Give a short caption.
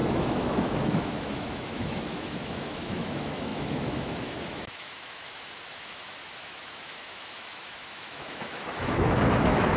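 Thunder rumbling over steady rain.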